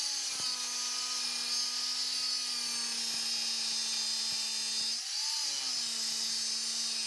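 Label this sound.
power drill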